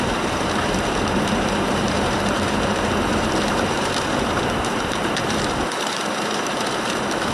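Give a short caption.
Inside the cabin of a 1998 Toyota 4Runner driving in rain: steady road and engine noise from tyres on the wet road, with rain on the windshield and a few sharp ticks.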